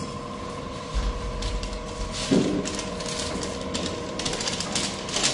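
A steady mechanical hum with irregular rustling and scratching handling noises over it, loudest in the last second.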